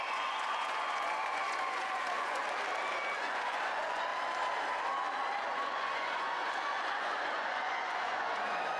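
Audience applauding and laughing at a stand-up comedy act, a steady wash of clapping with voices mixed in.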